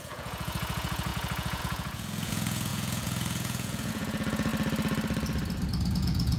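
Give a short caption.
Small gasoline engines running in short clips cut together.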